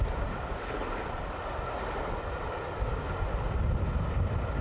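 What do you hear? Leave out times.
The LMS Princess Coronation class Pacific 6233 Duchess of Sutherland, a steam locomotive, running along the main line with its train, a steady train noise with a heavy low rumble from wind on the microphone.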